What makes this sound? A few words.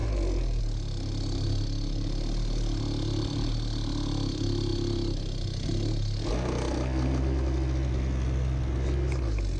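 motorbike engine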